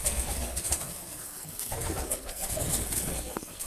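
Indian fantail pigeons cooing, low and repeated, with a single short click near the end.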